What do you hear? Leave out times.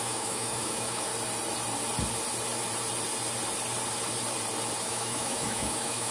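Saucepan of tomato broth at a rolling boil on the stove: steady bubbling and hiss over a steady low hum, with a few faint clicks.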